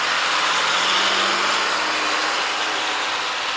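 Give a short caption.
Road traffic noise.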